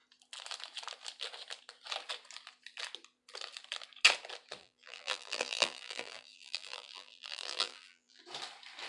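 Crinkling and rustling of trading cards and their packaging being handled, in irregular bursts, with one sharp click about three and a half seconds in.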